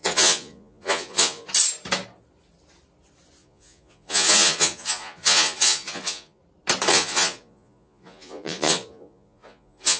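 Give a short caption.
Small metal motorcycle parts and hand tools clinking and clattering as they are handled and set down on a workbench, in several short bursts of clicks with pauses between.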